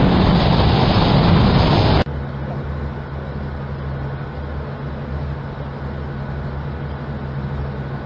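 A loud rushing noise that cuts off suddenly about two seconds in, followed by the steady low drone of boat engines running, with water rushing along the hull of a moving river cruise ship.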